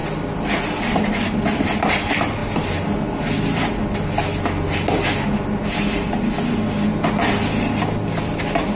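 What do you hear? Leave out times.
Hands kneading flour-and-water pizza dough in a plastic bowl: faint, irregular soft scuffing and squishing with occasional light taps against the bowl, over a faint steady hum.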